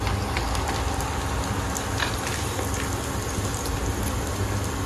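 Steady rushing hiss with a few faint scattered clicks.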